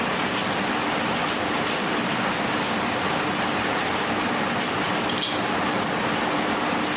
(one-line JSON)
{"title": "Berlin, Akademie der Künste, Hanseatenweg, Aircondition outside", "date": "2012-02-18 15:17:00", "description": "Akademie der Künste; aircondition", "latitude": "52.52", "longitude": "13.35", "altitude": "38", "timezone": "Europe/Berlin"}